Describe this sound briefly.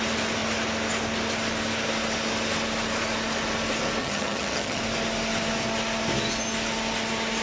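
Steady machine noise from a running hydraulic waste-paper baler.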